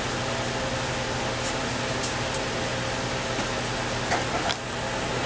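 Steady hum and hiss of machine fans, with a few light clicks and knocks from about one and a half seconds in and near the end.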